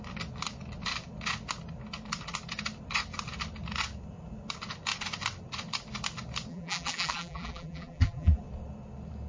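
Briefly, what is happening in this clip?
Rubik's Clock being turned quickly by hand: its dials make fast runs of small ratcheting clicks in two long stretches. These are broken by a few single louder knocks.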